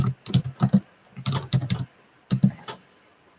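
Typing on a computer keyboard: four quick runs of key presses with short gaps between them, as a short line of text is entered.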